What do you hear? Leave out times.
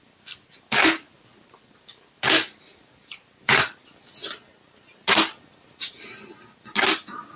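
Trading-card packaging being handled: bursts of rustling and crinkling with sharp clicks.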